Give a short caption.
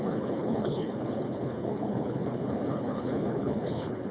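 Steady road and wind noise of a car driving along a highway, picked up inside the vehicle.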